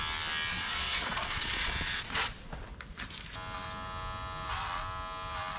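Electric hair clipper buzzing steadily as it cuts hair close to the scalp, its hum shifting slightly about three and a half seconds in, with a few short clicks near the middle.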